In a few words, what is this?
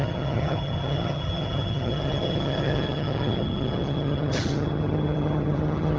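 passing train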